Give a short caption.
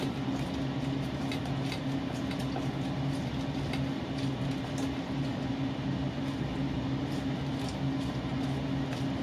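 A steady low machine hum dominates.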